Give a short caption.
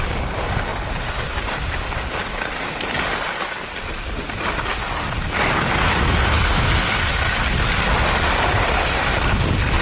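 Skis sliding and scraping over packed, groomed snow, with wind rushing over the microphone.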